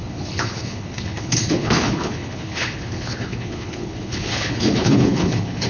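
Steel electrical control-cabinet door being unlatched and swung open: sharp latch clicks about one and a half seconds in, then a short knock near the end.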